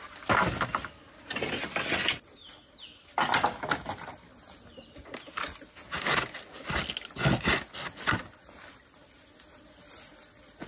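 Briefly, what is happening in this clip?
Irregular knocks and rustling.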